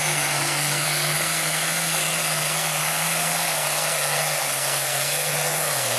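Diesel pulling tractor engine running flat out as it drags the weight sled, a loud steady mechanical sound whose pitch dips slightly about five and a half seconds in.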